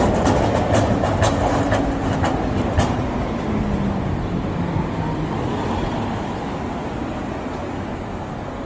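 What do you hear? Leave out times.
GT4 articulated tram passing and pulling away on street track.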